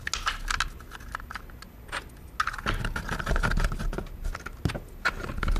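3D-printed plastic parts of a model light switch clicking, tapping and scraping as a printed spring and its holders are fitted into the housing by hand. Many separate sharp clicks, the sharpest about a third of a second in, with a stretch of scraping in the middle.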